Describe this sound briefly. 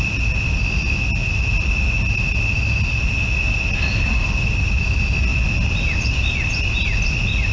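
A steady, high-pitched insect trill with scattered short bird chirps over a low steady rumble.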